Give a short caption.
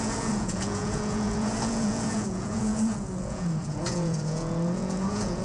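Inside a Volkswagen Golf Mk3 Group H rally car at speed on gravel: the engine runs hard, its pitch dipping and climbing again several times. Steady tyre and gravel noise runs underneath.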